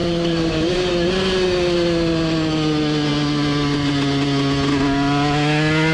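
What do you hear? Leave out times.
A small engine running hard at high revs on the move.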